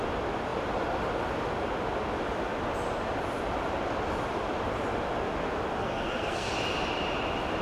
porto airport - airport hall morning ambience
had to spent half the night at porto airport, more or less sleeping on a bench. sound of the almost empty hall at morning
Maia, Portugal, 17 October 2010